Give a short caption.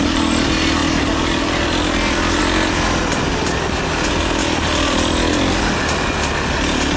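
Dirt bike engine running steadily under way, its pitch rising and falling gently with the throttle.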